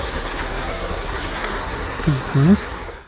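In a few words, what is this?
stream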